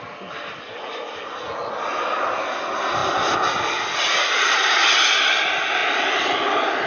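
Turbine engines of a twin-jet RC scale Messerschmitt Me 262 model flying past, a whining hiss that builds to its loudest about five seconds in as the jet passes low, then falls away sharply near the end.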